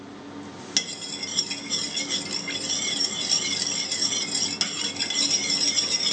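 Metal spoon stirring warm water in a mixing bowl to dissolve sugar for a yeast dough, scraping and clinking against the bowl without a break. It starts with a sharp clink about half a second in.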